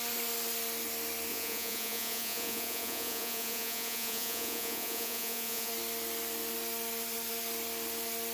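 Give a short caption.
Electric pressure washer starting up as the trigger is squeezed.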